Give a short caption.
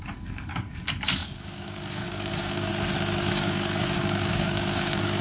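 Light handling clicks.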